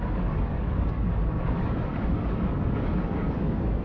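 Loud, steady rumble of a modified pulling tractor's engine running.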